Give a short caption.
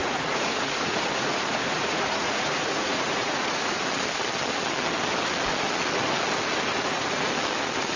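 Heavy downpour pelting a paved stone path and the surrounding foliage.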